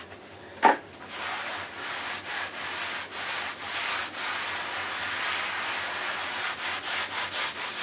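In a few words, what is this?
rag rubbing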